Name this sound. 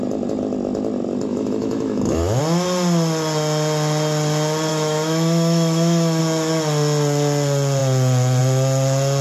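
chainsaw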